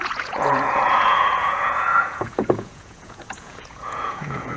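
Canoe paddle stroking through the water: a long swish, then a couple of short knocks, then a fainter swish near the end.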